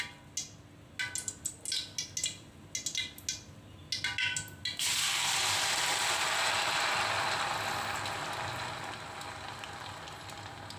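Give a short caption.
Hot oil in a wok popping with sharp separate clicks.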